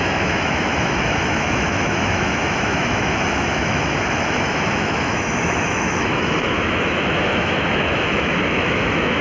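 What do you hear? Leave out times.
Floodwater pouring through a dam's open spillway gates and churning into the river below: a steady, loud rush of water.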